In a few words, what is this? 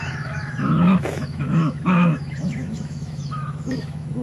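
dog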